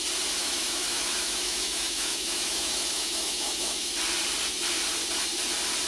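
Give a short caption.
Airbrush spraying silver paint onto a repaired alloy wheel rim: a steady hiss of compressed air, over a low steady hum.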